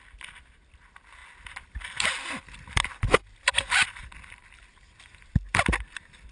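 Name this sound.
water splashing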